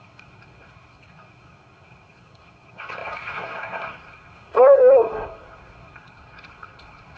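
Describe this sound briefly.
Dog splashing and pouncing in shallow water while trying to catch fish.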